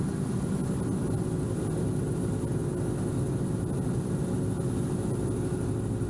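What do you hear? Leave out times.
Snowmobile engine running at low speed, its pitch wavering gently up and down without a hard rev.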